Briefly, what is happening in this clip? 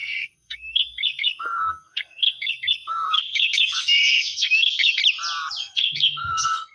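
Caged Javan pied starling (jalak suren) singing its 'kopi-kopiko' phrase over and over.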